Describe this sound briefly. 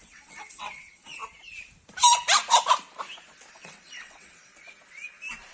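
Backyard chickens clucking.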